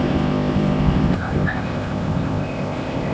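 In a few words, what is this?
road roller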